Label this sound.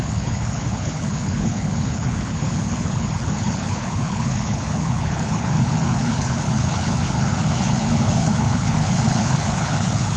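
engine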